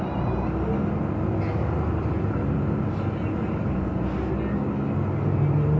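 Steady road noise and engine hum of a car driving in traffic, heard from inside the car, with the low hum shifting in pitch now and then.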